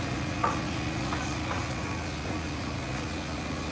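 A steady machine hum with a few light clicks and knocks, the sharpest about two-thirds of a second in, as bulb parts are handled on a workbench.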